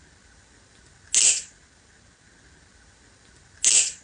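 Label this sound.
butterfly knife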